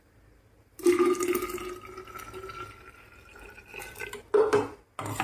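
Ground spinach slurry poured from a mixer jar into a glass jug, starting about a second in, with a ringing tone that rises slowly as the jug fills. Near the end a spatula clatters twice against the glass while scraping out the paste.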